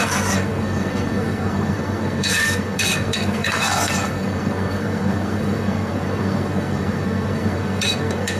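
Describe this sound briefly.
A metal spoon clinks and scrapes against a non-stick frying pan and a plate as sauce is spooned out, in about eight short bursts. A steady hum runs underneath.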